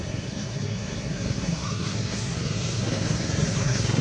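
Steady low engine hum of a motor vehicle, growing louder toward the end, with a faint short rising squeak about two seconds in.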